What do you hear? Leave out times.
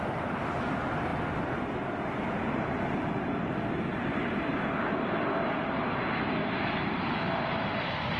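Boeing 747-8 Freighter's four GEnx-2B67 turbofan engines running at approach power on short final, a steady rush of jet noise that grows as the aircraft nears.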